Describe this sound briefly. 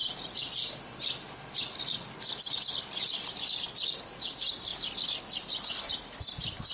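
A flock of sparrows chirping, many short overlapping chirps coming in busy bouts.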